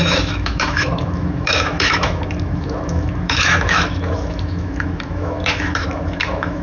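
A spoon stirring chicken pieces through a thick yogurt-and-cream marinade in a plastic bowl, with irregular wet scrapes and clicks of the spoon against the bowl.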